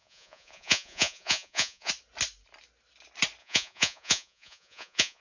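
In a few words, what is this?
grain jar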